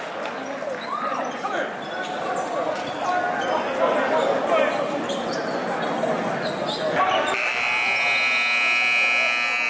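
Gym noise of voices and the crowd, then the gym's scoreboard buzzer sounds, a steady buzz held for about three seconds starting about two-thirds of the way in, with the voices returning after it.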